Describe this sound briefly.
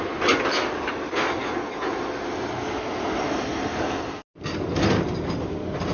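Diesel engines of dump trucks and an excavator running steadily, with scattered knocks and clanks.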